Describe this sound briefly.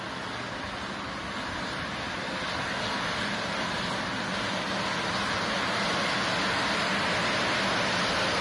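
Fumarole steam vent hissing steadily, a loud even rush of escaping steam.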